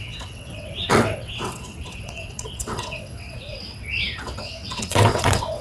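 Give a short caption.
Spotted dove moving and flapping in a wire cage close to the microphone.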